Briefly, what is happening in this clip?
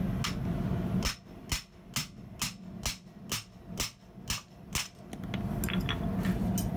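Hammer blows on a blacksmith's rotary hot shear set in the anvil's hardy hole, cutting a hot half-inch steel bar: a single sharp strike.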